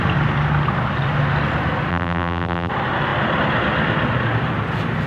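Steady low mechanical rumble and hiss with a low hum and no distinct events, like a running engine.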